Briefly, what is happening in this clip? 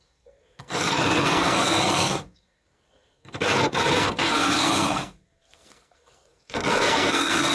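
Thin metal scraper blade scraping a thick layer of frost off a car window, in about ten rasping strokes separated by short pauses.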